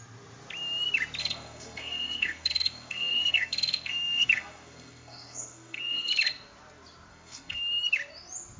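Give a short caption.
Caged prenjak (prinias) calling back and forth.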